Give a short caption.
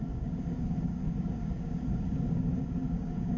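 Steady rush of wind buffeting a bike-mounted camera's microphone, mixed with tyre noise from a road bike riding at speed.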